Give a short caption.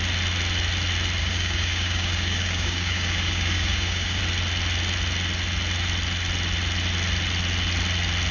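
Cessna 150E in flight, its four-cylinder Continental O-200 engine and propeller droning steadily, with wind rushing over the camera mounted outside on the landing gear.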